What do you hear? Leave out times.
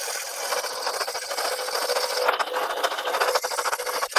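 An eighth-inch slitting saw on a Bridgeport milling machine cuts a slot through a steel flywheel hub, making a steady grinding scrape.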